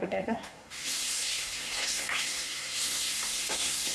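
Water running from a kitchen tap in a steady hiss, starting about a second in, with one short sharp splash or knock near the end.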